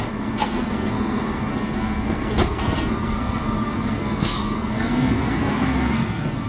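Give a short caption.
Mack MRU garbage truck with a Heil Formula 5000 rear-load body at work: the engine runs and revs up and down several times as the cart tippers and packer cycle. Plastic trash carts knock against the tipper, with air brake hisses as the truck stops and moves on.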